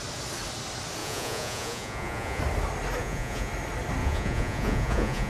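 Automated assembly-line machinery running with a steady mechanical rumble. A hiss comes from about a half to one and a half seconds in, and the low rumble grows heavier about halfway through.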